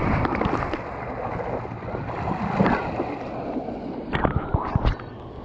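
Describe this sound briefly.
Water rushing and splashing along a water-slide flume under an inflatable ride tube, with wind buffeting the camera microphone.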